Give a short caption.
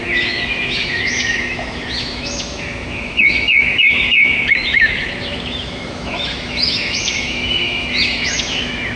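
Many small birds chirping and twittering together, overlapping quick high chirps.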